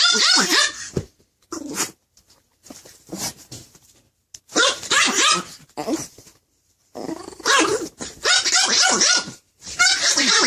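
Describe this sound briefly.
A tiny three-pound chihuahua growling and snarling in long, rapid bursts, mixed with sharp barks, as it lunges at a hand.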